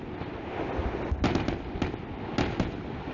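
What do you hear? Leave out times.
Fireworks going off in a dense barrage.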